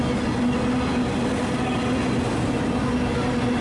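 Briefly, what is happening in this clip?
CSX freight train approaching and passing.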